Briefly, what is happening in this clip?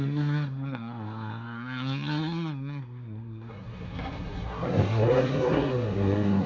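Rally car engines revving up and down in quick repeated cycles as the cars accelerate and brake to warm their tyres, with a few sharp cracks.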